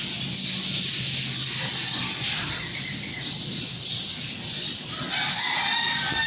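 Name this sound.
rooster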